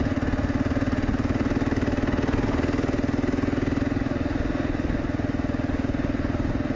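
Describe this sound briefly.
Kawasaki KLR650's single-cylinder engine running at a steady cruise through a Lexx aftermarket exhaust, with wind and road noise over it.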